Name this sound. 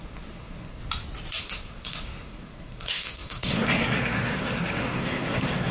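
heat tool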